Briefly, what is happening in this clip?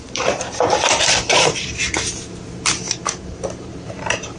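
A cardboard toy box being handled and opened, and plastic bags of building bricks crinkling and rustling as they are pulled out.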